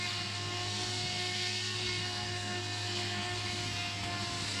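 Claas Jaguar 470 self-propelled forage harvester chopping rye, with the JCB Fastrac 4220 tractor and trailer running alongside. A steady machine drone with a high whine over it.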